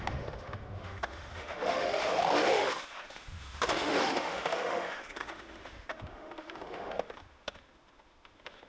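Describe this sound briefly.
Skateboard wheels rolling and carving on the concrete of a skatepark bowl.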